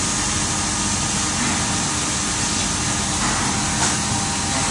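Factory machinery running with a steady hum and hiss, a few faint steady low tones under an even noise.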